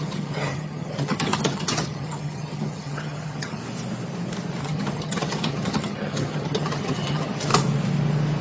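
Typing on a computer keyboard: irregular, scattered keystrokes, with a small flurry about one and a half seconds in and a sharper click near the end.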